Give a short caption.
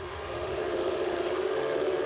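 Exhaust of a Ford 3.0 L 24-valve AJ (Duratec) V6 running, heard close at the tailpipe.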